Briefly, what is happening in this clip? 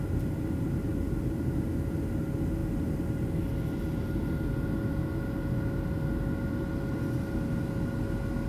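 Steady cabin drone of a Boeing 737-700 in flight, heard from a seat over the wing. The CFM56-7B turbofans run with a dense low rumble and a few steady whining tones on top.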